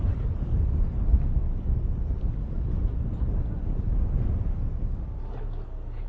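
Wind buffeting the microphone on the deck of a moving boat: a steady, fluttering low rumble, with the boat's engine and the water underneath.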